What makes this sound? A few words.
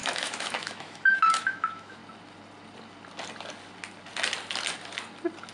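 chip bag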